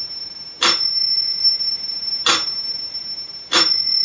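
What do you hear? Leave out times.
Mechanical pyramid metronome ticking at 40 beats per minute.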